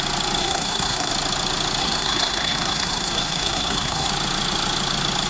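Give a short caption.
Opel 2.0 CDTi four-cylinder diesel engine idling steadily with its new timing belt and timing chain fitted.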